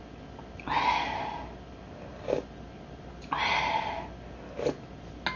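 Slurping ramyeon broth from a wooden spoon: two drawn-in slurps about two and a half seconds apart, with a few short mouth smacks between.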